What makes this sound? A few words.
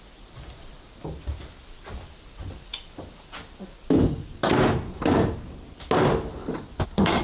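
hammer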